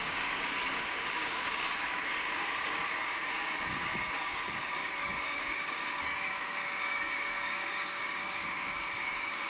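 Small electric spice grinder running steadily with a high whine, coarsely grinding whole black peppercorns.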